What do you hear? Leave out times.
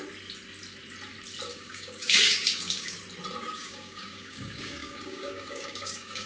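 Water runs from a wall-mounted bathroom mixer tap, gushing hardest just after it is turned on. Two louder splashes come as water is scooped onto the face.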